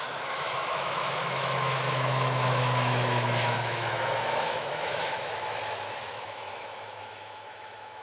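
Wings Air ATR 72-600's twin Pratt & Whitney PW127 turboprops at full takeoff power as the airliner rolls past, lifts off and climbs away: a low propeller drone under a broad roar and a high turbine whine. The sound is loudest about three seconds in, then falls slowly in pitch and fades.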